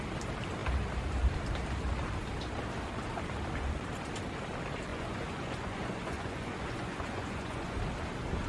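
Steady rain falling, an even hiss with scattered individual drops ticking.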